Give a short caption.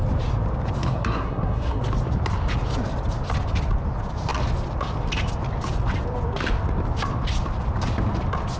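A handball rally.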